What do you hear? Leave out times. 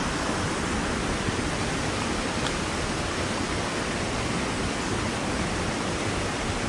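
Steady rushing of a small creek running over rocks.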